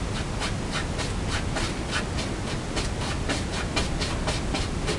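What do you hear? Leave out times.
Paintbrush scrubbing oil paint onto a canvas coated in wet white, in crisscross strokes.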